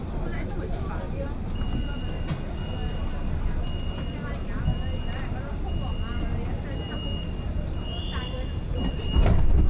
Changning District, Shanghai - Line 4 (Shanghai Metro)
from Zhongshan Park Station to Yishan Road Station, Binaural recording, Zoom H6+ Soundman OKM II
Shanghai, China